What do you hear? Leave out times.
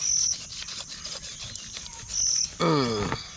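A kitchen knife cutting and scraping through raw chicken, with faint soft taps.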